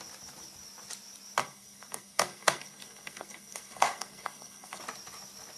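Small irregular clicks and ticks of a screwdriver turning a screw into a laptop's plastic back cover, with a few sharper clicks about two and a half and four seconds in.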